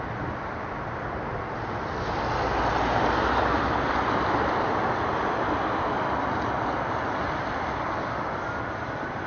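Road traffic passing close by over a steady city hum: one vehicle swells past about two and a half seconds in, then slowly fades.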